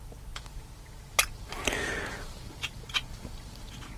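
Hard plastic kit part being trimmed with a hand cutting tool: a sharp snip about a second in, a short rustle just after, then a few faint clicks.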